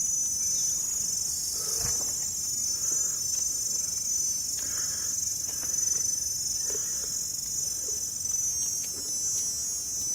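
Jungle insects calling in a steady, high-pitched drone of several held tones.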